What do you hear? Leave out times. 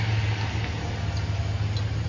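A steady low mechanical hum, with a few light clinks of a metal fork against a ceramic bowl as it twirls the food.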